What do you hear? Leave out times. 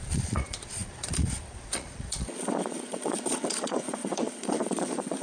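Small hand ratchet with an E12 E-Torx socket clicking and clinking as the bolts of a drive shaft's front CV joint are loosened and spun out.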